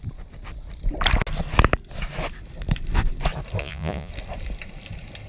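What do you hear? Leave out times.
Muffled underwater water noise as heard by a camera in a waterproof housing during a free dive, a steady low rumble and hiss.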